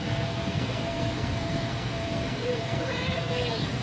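Steady hum and rushing air of an inflatable bounce house's blower, with a thin steady whine over it. Children's voices call out high in the background during the last second or so.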